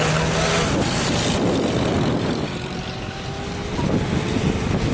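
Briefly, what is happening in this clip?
Vintage cars driving past in traffic over steady road noise, their engines running and rising in pitch as they pull away.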